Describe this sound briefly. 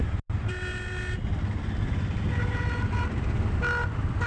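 Busy street traffic: a steady low engine rumble from CNG auto-rickshaws and other vehicles, with short horn toots sounding again and again.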